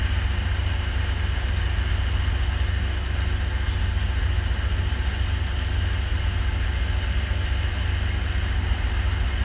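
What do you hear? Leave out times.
Towboat's diesel engines running with a steady low rumble as it pushes barges slowly forward.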